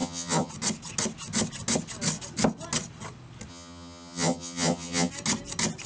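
A steel cleaver chopping lemongrass on a round wooden chopping block: crisp, even knocks about three a second, with a short pause a little past halfway before the chopping resumes.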